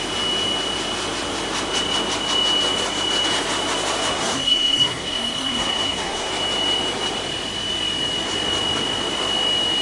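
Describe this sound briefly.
A high-velocity pet force dryer blasting air through a dog's coat: a steady rush of air with a thin high motor whine.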